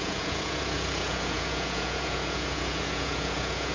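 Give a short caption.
Vermeer SC252 stump grinder running on its 27 hp Kohler engine while its cutter wheel grinds into a tree stump.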